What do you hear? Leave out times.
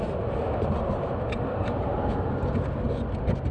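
Steady low motor-vehicle rumble.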